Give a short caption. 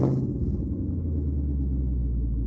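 Ford Mustang Mach 1's 5.0-litre V8 starting through a REMUS cat-back exhaust with valved rear silencers. After a few faint taps.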